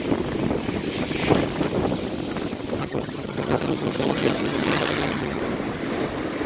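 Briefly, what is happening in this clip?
Wind buffeting the microphone over a steady wash of sea water against a boat's hull, rising and falling in gusts.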